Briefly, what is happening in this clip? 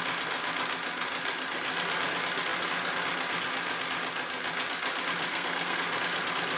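Singer 66 treadle sewing machine running steadily, the needle stitching without a break while the quilt is guided by hand in free-motion quilting.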